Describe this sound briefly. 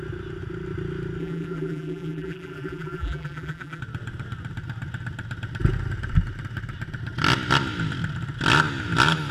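Vintage three-wheeler ATC engines idling and blipping while lined up for a flat track race.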